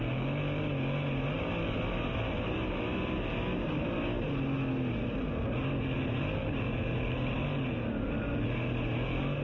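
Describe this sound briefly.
Onboard sound of a winged dirt-track sprint car's V8 engine running at low speed.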